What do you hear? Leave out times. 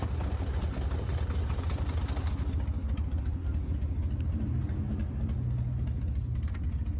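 Motorcycle engine running.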